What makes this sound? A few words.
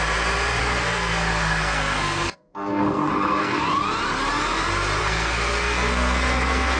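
cut-off saw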